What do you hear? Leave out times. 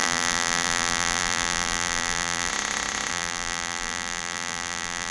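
TIG welding arc under an enclosed nozzle, laying a bead along an outside-corner joint on sheet steel.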